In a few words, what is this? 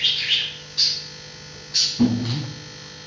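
parrot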